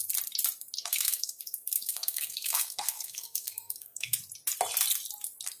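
Besan-battered green chillies (mirchi pakoras) deep-frying in hot oil: a steady sizzle with many irregular crackles.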